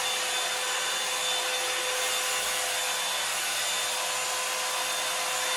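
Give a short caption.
Revlon One-Step hot-air brush dryer running on its high setting: a steady rush of blown air with a constant motor whine.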